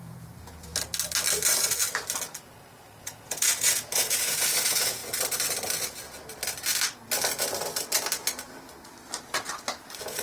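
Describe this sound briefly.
A wheeled glass cutter scoring a sheet of glass along a steel straightedge, heard as several high, scratchy strokes.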